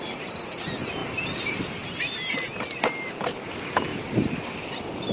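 Wind rushing over the microphone, with small birds chirping in short twittering phrases. About two and a half seconds in come a few sharp clicks and rustles as long rubber diving fins are handled and pulled from a dry bag.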